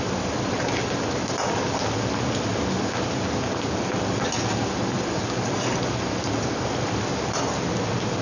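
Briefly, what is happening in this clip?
Chopped onions sizzling steadily in hot oil in a kadai, being sautéed. Now and then a slotted steel spatula stirs them, with sharp scrapes and clinks against the pan.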